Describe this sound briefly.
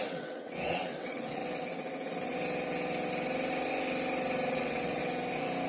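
A small engine running steadily at a held speed.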